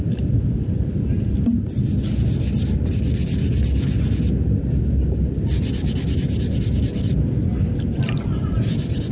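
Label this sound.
sanding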